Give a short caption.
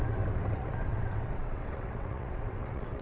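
Honda Gold Wing motorcycle under way.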